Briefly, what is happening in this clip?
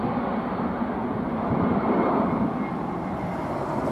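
Airbus A320-214's two CFM56-5B turbofan engines at takeoff thrust during the takeoff run: a steady jet rumble with slow swells in loudness and a faint high whine.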